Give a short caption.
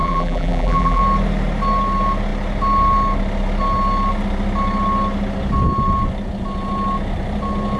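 Heavy diesel engine of a 2003 Sterling LT9500 plow truck running steadily.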